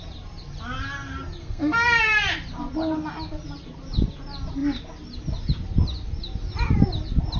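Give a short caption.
Domestic chickens clucking on and off.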